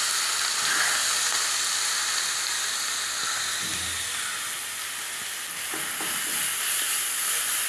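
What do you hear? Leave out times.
Grated carrot sizzling in hot ghee in a pan: a strong, steady hiss that eases off slowly.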